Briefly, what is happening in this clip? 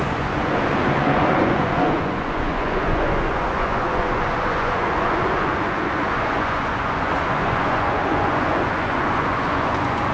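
Jet airliner engines running.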